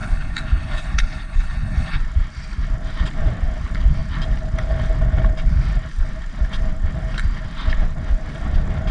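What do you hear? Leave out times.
Walking on a tarmac lane, heard through a body-worn camera: a low, uneven rumble of wind and movement on the microphone with many small footstep clicks, under a faint steady hum.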